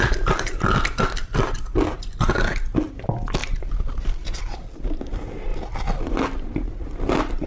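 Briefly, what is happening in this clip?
Soft frozen green barley ice balls being bitten and chewed: a dense, continuous run of small crisp crunches as the frosty ice breaks in the mouth.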